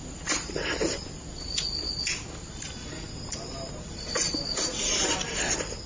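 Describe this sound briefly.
Small cooked snails being sucked out of their shells.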